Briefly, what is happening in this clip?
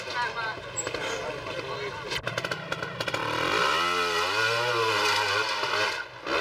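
Trials motorcycle two-stroke engines revving up and down over and over.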